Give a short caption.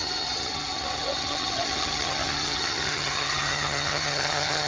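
Align T-Rex 600E electric RC helicopter in flight: the steady high whine of its motor and gears over the whoosh of the rotor blades.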